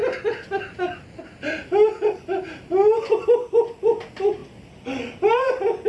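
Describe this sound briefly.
An elderly man laughing hard, in runs of quick, high-pitched 'ha-ha' syllables with short pauses for breath between them.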